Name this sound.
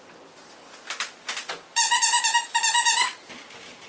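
squeaky toy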